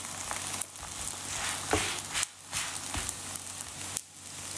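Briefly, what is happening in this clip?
Oiled dough sheets sizzling steadily on a hot electric griddle, with short bursts of handling noise as hands press, pat and turn the dough.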